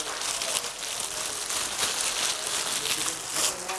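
Clear plastic wrapping crinkling and rustling steadily as it is handled and unwrapped from a camera lens.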